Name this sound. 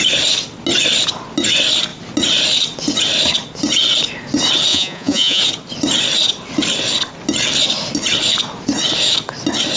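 knife sharpening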